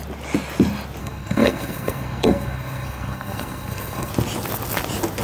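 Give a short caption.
Scattered knocks and scuffs as a capped PVC pipe is forced by hand through a rubber Uniseal in the wall of a plastic fish tank.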